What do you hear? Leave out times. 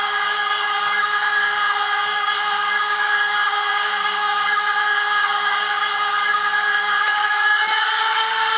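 Steam-whistle sound sample from the mfx+ sound decoder of a Märklin H0 class 01 steam locomotive model, played through the model's small loudspeaker.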